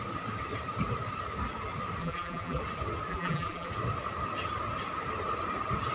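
Passenger train coach running along the rails past a station platform, heard from an open coach window: a steady rumble of wheels on track with a steady high-pitched tone above it. A quick run of light ticks comes about half a second in and again shortly before the end.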